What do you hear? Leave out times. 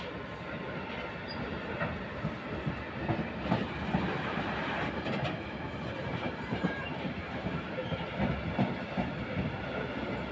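Freight train of tarpaulin-hooded coil wagons rolling past, the wheels clattering over the rail joints in a steady rumble with frequent short clacks.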